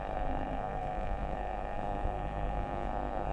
Sound effects > Objects / House appliances
Fridge electrical sound
appliance, electrical